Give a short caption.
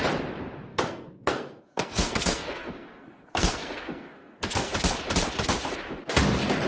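M16 rifles firing on a shooting range.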